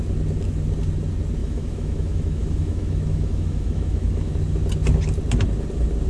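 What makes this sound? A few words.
car engine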